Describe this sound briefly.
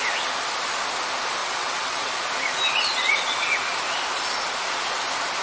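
Light rain falling in a steady, even hiss.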